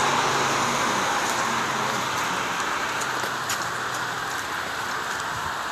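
Road traffic on the adjacent highway: a steady hiss of tyres and engines that slowly dies down.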